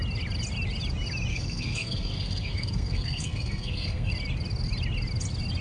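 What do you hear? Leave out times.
A steady high-pitched insect trill, with many short bird chirps scattered throughout, over a steady low background rumble.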